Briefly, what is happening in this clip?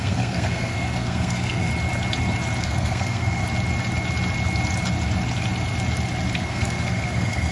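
Chopped onion sizzling in hot butter and oil in a non-stick kadai.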